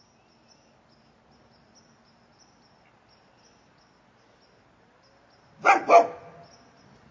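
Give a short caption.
Great Pyrenees dogs barking: single loud barks separated by long pauses.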